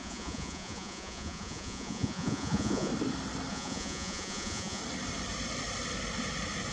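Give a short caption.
Diesel engine and hydraulics of a Caterpillar 320D2 GC tracked excavator running steadily while it digs and loads sand.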